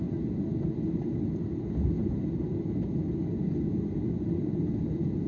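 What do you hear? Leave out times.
Steady low rumble of a Ryanair Boeing 737's jet engines at taxi power, heard from inside the cabin, with a faint thin steady whine above it.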